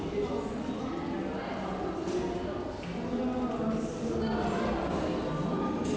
ITÜ Architechture bldg survey, Studio 1
sonic survey of 18 spaces in the Istanbul Technical University Architecture Faculty
6 March 2010